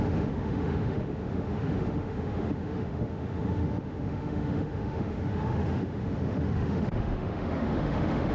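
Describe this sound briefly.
Steady running noise inside a diesel locomotive cab at speed: engine and wheels rumbling on the rails, with wind noise on the microphone.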